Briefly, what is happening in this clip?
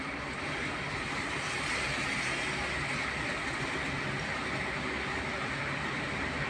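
Steady, loud road and engine noise of a vehicle driving through a road tunnel, heard from inside the cabin.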